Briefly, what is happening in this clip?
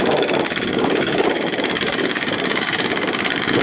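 Kubota ZT155 single-cylinder diesel engine on a two-wheel power tiller running steadily under load as it hauls a trailer of rice sacks through mud.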